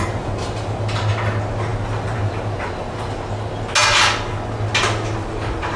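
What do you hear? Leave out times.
Scattered clicks and knocks of hands handling the sheet-metal wiring box and flexible conduit under a ceiling-mounted electric garage heater, coming in small clusters over a steady low hum.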